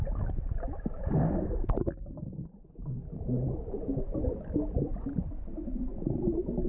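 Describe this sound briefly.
Muffled underwater sound picked up by a submerged action camera: water rushing and bubbling as snorkellers dive down.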